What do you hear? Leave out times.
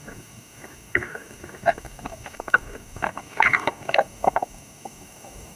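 Water splashing and sloshing against an action camera at the water surface.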